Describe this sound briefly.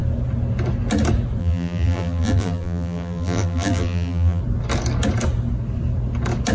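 Hand tap from a Helicoil kit being turned into a blind hole in a plastic blower housing, cutting new threads.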